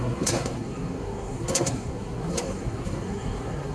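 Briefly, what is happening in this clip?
Case IH Magnum 7140's six-cylinder turbo diesel engine running steadily while the tractor pulls a loaded bale trailer, heard from inside the cab as a deep drone that swells and eases a little.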